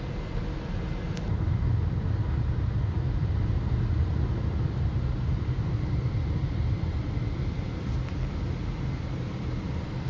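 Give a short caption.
Air-dryer blowers of a touchless automatic car wash running steadily during the final drying stage, heard from inside the car's cabin.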